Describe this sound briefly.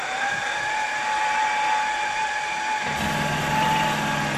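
Small milling machine's spindle motor spinning up to a steady whine.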